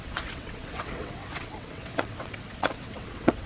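Footsteps on grass: six light, evenly spaced taps about two thirds of a second apart, over a low steady rumble.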